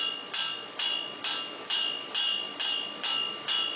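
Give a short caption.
Blacksmith's hand hammer striking the red-hot end of a steel bar over the sharp edge of a hardy tool, scarfing it for a forge weld.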